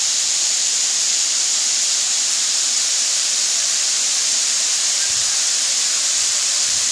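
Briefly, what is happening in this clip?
A tall, narrow waterfall pouring down a rock face into a pool: a steady, even rush of falling water with a bright hiss.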